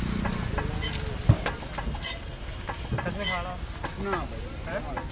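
Egg roll sizzling on a hot street-food griddle while it is dressed with sauce and rolled up by hand. There is a single sharp knock about one and a half seconds in.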